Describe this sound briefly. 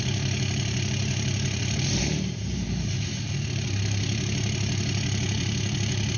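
6.7L Cummins inline-six turbo diesel idling, heard right at its 4-inch exhaust fitted with a 6-inch tip. It is blipped a few times.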